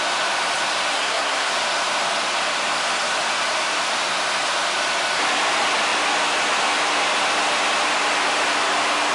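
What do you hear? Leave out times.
Gas boiler room's burners and fans running: a loud, steady rushing noise that starts abruptly.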